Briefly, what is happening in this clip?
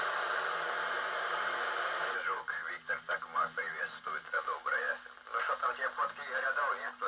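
Loudspeaker of a 2 m FM amateur transceiver.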